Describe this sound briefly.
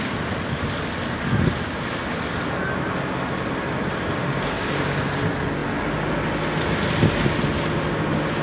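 Wind buffeting the microphone over the rush of water past a moving boat, with a faint low engine hum.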